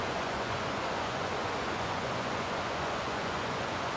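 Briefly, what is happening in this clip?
Steady rushing of a mountain headwater stream.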